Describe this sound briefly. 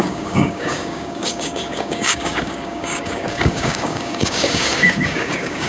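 Three-week-old French Bulldog puppy making short yaps and whimpers in scattered outbursts.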